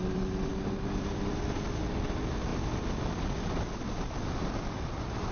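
Kawasaki Ninja 1000SX inline-four engine accelerating at highway speed, its note climbing slightly in the first couple of seconds before it is buried under loud, steady wind rush over the microphone.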